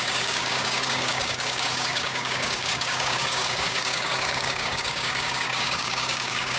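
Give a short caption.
Bulldozer engine running steadily.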